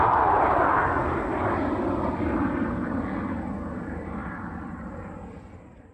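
F-86 Sabre jet passing by: a steady jet engine noise, loudest about half a second in, fading away and cutting off to silence near the end.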